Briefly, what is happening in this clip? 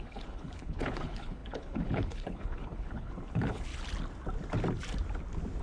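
Kayak on the sea with wind rumbling on the microphone and irregular knocks and slaps against the hull.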